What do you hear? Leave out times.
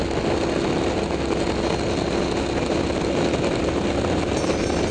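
KTM 990 SMT's V-twin engine with a LeoVince aftermarket exhaust running at a steady cruise, over a constant rush of wind and road noise.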